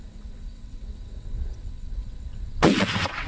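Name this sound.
gunshot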